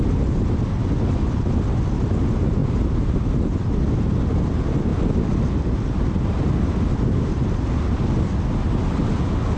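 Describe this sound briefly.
Steady rush of wind and road noise from a car driving at speed, with wind buffeting the microphone.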